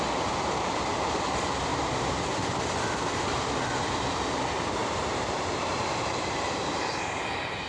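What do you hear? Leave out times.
An Indian Railways express passenger train running past at speed.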